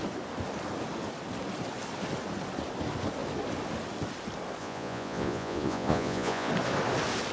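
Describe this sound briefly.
Choppy sea waves washing in steadily, with wind buffeting the microphone.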